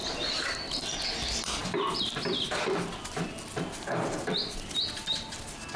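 Bird chirping in short, high, repeated notes, in groups of two or three, over soft clicks and scrapes of a metal spoon working filling in an enamel bowl.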